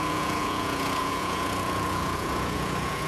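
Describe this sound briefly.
Road traffic: vehicle engines running and passing steadily.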